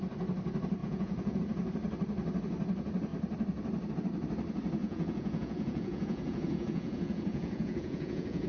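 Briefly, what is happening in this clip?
Steady rumble of the Rügensche Bäderbahn's narrow-gauge steam train running along the line, heard from on board.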